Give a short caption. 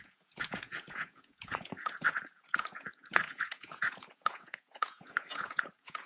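Footsteps crunching irregularly on dry grass and dirt, with close rustling scrapes.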